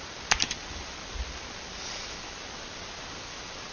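Two quick keystrokes on a computer keyboard about half a second in, typing the last letters of a word, over a faint low background rumble.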